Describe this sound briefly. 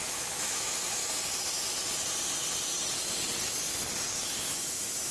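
Nitrogen rushing out of an air conditioner's suction line, a loud steady hiss that slowly weakens, blowing oil out of the line.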